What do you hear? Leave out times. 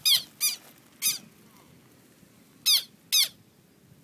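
Southern lapwings (quero-quero) giving sharp, high, repeated calls in clusters.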